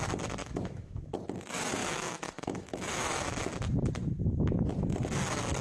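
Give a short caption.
Low-noise consumer fireworks.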